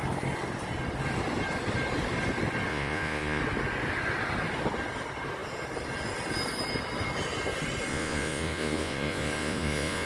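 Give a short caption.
Freight train wagons rolling past: a steady rumble of steel wheels on the rails, with a thin, steady high-pitched squeal held over it.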